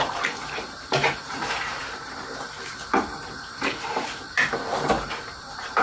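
A serving spoon stirring a thick meat-and-pepper stew in a metal pot, knocking against the pot several times at uneven intervals, about eight knocks in all, over a faint steady hiss.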